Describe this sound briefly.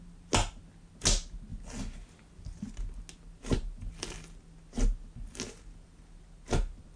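Thick slime being pressed, folded and squeezed by hand, giving irregular sharp pops and clicks as air pockets burst, about a dozen in all.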